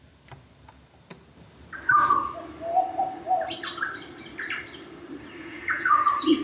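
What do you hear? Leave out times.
Recorded birdsong sleep sounds played through the Lumie Bodyclock Shine 300's small built-in speaker: a few short bird samples in turn (the menu lists tropical birds, blackbird and osprey), with chirps and calls and brief pauses and button clicks between them. The last sample is a steady high tone with rapid repeated calls over it.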